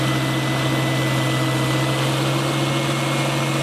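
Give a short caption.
International Harvester Turbo farm tractor's diesel engine running hooked to a pulling sled.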